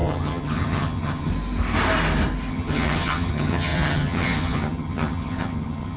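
Handling noise: irregular rustling and scraping with a few soft knocks, including a dull thump about four seconds in, as things are moved about on a wooden table.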